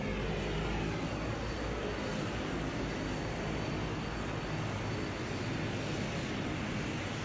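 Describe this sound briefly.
Steady aircraft noise on an airport ramp: a loud rumble under a high steady whine.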